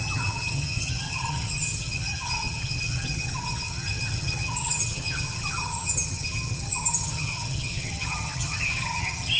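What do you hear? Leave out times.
Outdoor ambience of birds calling.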